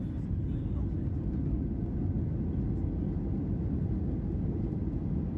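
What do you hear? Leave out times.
Inside an airliner cabin during the landing rollout, a loud, steady rumble of jet engines and wheels on the runway.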